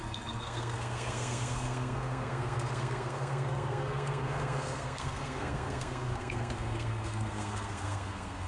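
A steady low motor-like drone whose pitch drifts slowly, over the rush of flowing creek water, with a couple of light clicks about halfway through.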